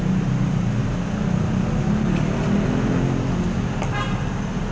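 A steady low mechanical hum, like an engine or motor running, with a single short click about four seconds in.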